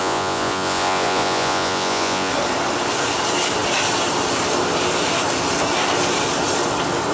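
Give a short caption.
Steady rushing of water from fire hoses with a constant hum underneath, from a fire engine's pump, as firefighters wet down the smoking remains of a fire. A few short knocks and clacks stand out.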